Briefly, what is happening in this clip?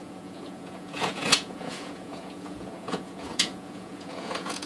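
A utility knife cutting packing tape on a small cardboard box, with the box being handled.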